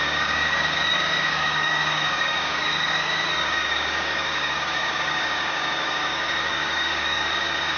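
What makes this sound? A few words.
motorcycle engine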